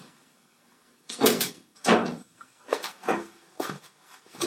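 Carpet pieces and felt padding being handled in a car's boot: a string of about six short rustling, sliding knocks, the loudest about one and a half seconds in.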